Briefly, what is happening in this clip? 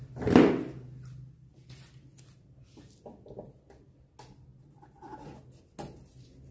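A metal hand tool scraping and tapping at the filled corner of a plastic radio cabinet, in short irregular strokes.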